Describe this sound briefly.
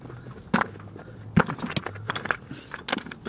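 Loose stones being picked up and set down, clacking and clinking sharply against one another as a dry-stone wall is built.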